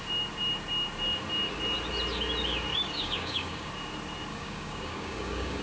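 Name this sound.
house finch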